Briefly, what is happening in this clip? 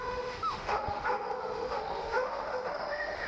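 A pack of small dogs barking and yipping over one another without a break, a dense, steady din of overlapping barks.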